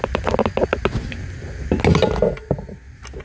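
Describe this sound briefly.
A phone camera is handled and repositioned on a workbench, giving low rubbing and bumping noise.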